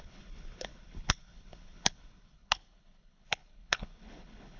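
Machete striking a husked coconut with about eight sharp, irregularly spaced knocks, cracking the shell open.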